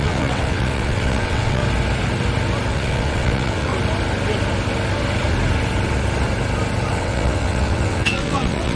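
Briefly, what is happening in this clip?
Steady low engine drone with indistinct voices of people milling about.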